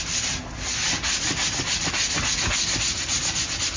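Sanding block rubbed by hand over stained timber boards in quick back-and-forth scratchy strokes, wearing through the stain to bring up the wood's texture; the strokes pause briefly about half a second in.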